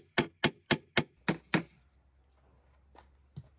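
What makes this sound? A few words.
knocking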